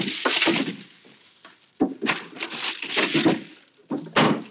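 Clattering, rustling and knocks of kitchen items being rummaged through and handled, in three bunches, ending with two sharp knocks near the end.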